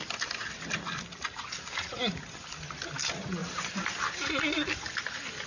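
Giant panda chewing bamboo: an irregular run of crisp crunches and cracks as the stalks break between its teeth.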